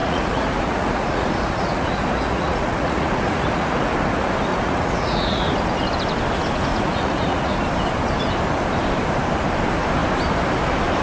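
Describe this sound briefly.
Steady outdoor background hiss with a few faint, scattered bird calls.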